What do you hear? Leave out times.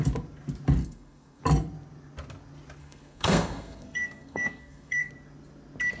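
Over-the-range microwave oven: a few knocks and a loud clunk.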